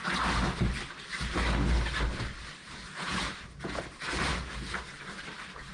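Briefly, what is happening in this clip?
Rustling and scraping of a large nylon backpack being packed and its top and straps pulled, with a few dull thumps.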